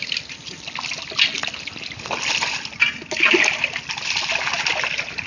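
Shallow muddy water splashing and trickling as fish are worked out of a wet cast net by hand, with sharper splashes about one and three seconds in.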